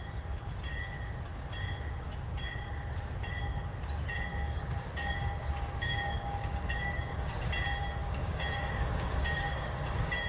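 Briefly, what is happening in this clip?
Grade-crossing bell ringing in steady, even strokes while a CSX freight led by GE C40-8 and AC4400CW diesel locomotives approaches and passes, its rumble growing louder.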